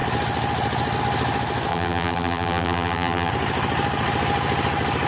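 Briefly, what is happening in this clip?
Paddy thresher running, driven by a small single-cylinder diesel engine: a steady fast engine chug under a steady whine from the spinning threshing drum as rice stalks are fed in.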